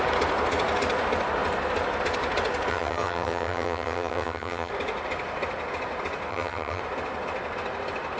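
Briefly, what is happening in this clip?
TGM6A diesel-hydraulic shunting locomotive running light away along the track. Its engine and wheels on the rails fade steadily as it pulls into the distance.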